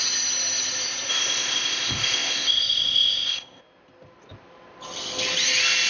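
Cordless drill running under load, driving screws through aluminium gear track into the boat's deck. A long run, then a short higher-pitched burst, a pause of about a second and a half, then the drill runs again near the end.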